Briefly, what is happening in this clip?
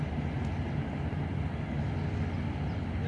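Tugboat diesel engines running steadily under load as they tow a houseboat, heard as a low drone through wind on the microphone.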